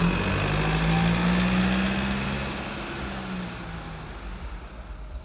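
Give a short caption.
Vehicle engine running while driving, over a steady hiss of road noise.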